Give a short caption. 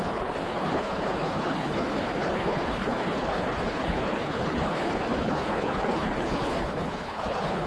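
Fast-flowing Madison River current rushing steadily over rocks around a wading angler, an even watery wash.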